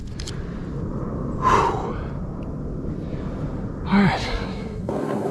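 A man sighing heavily twice, about two and a half seconds apart, the second with a short voiced note, over a steady low outdoor background.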